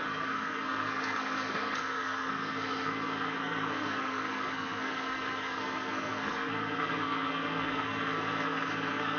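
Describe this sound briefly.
A fishing boat's engine running steadily, an even hum that holds the same pitch throughout.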